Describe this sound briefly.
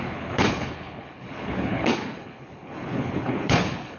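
Aerial firework shells bursting overhead: a series of booms.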